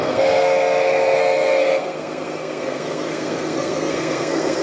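A truck horn sounds a steady multi-tone blast for about a second and a half, then cuts off suddenly, over a steady running engine.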